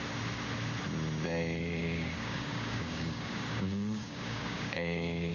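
A man's voice slowly sounding out a word from letter tiles, with a few drawn-out vowel and nasal sounds that glide in pitch, over a steady tape hiss.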